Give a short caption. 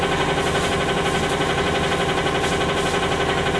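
Cummins ISL-G natural-gas engine of an Orion VII bus idling steadily, heard from inside the passenger cabin, with a few faint clicks and rattles.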